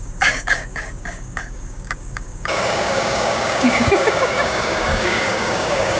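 Hand-held hair dryer blowing steadily, switching in about two and a half seconds in after a few faint short sounds, drying a silkie chicken's feathers.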